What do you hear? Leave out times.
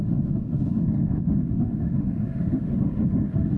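Low rumble of an Ilyushin Il-76TD-90VD's four PS-90A-76 turbofan engines on landing approach, mixed with wind buffeting the microphone.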